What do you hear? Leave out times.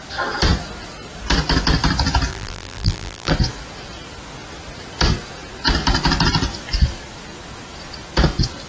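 Computer keyboard typing in short bursts of keystrokes, with single clicks and pauses between them.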